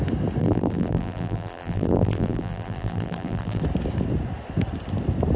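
Irregular low rumble of wind buffeting the microphone, swelling about one and a half seconds in and again near the end. Under it is the soft squelch of thick, jelly-like ramen soup concentrate being squeezed from a pouch into a stainless steel pot.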